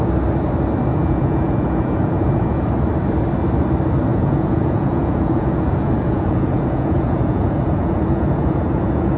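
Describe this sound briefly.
Steady cabin noise of a Boeing 737 MAX 8 in flight: the rush of air over the fuselage and the drone of its CFM LEAP-1B turbofans, with a steady low hum running under it.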